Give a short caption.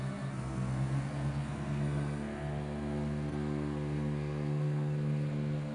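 ScotRail Class 170 Turbostar diesel multiple unit pulling away from the station under power, its underfloor diesel engines running with a steady pitched drone.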